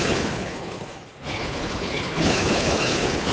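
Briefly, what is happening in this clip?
Surf breaking on a sandy beach.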